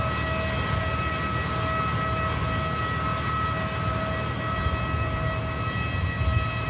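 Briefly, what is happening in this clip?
Steady, high-pitched whine with evenly spaced overtones over a low rumble, from a parked jet airliner close by, holding the same pitch and level throughout.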